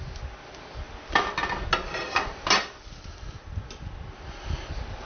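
Metal kitchen tongs and utensils clinking and knocking as a seared chicken breast is set down on a wooden cutting board: a short clatter about one and a half seconds in and a sharp click about a second later, over a low steady hum.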